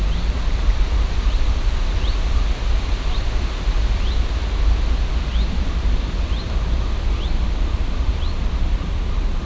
(binaural recording) recorded at the river bank of Warta river. calm, quiet summer day. hum of the trees. birds circling over the water. chainsaw works on the other side of the river. ambulance horn pulsing through the whole recording. (roland r-07 + luhd PM-01bins)